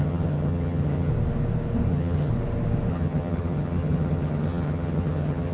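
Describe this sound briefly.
Inside a Keihan limited express train car running between stations: a steady rumble with a humming tone, and a few faint clicks and knocks now and then.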